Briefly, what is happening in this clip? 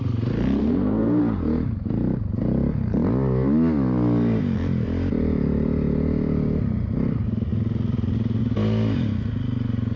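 Snowbike's 2014 Honda CRF450R single-cylinder four-stroke engine running under load.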